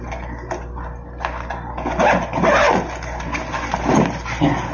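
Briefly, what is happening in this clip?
Handling noises: scattered clicks, scrapes and knocks.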